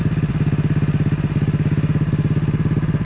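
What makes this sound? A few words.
cyclekart engine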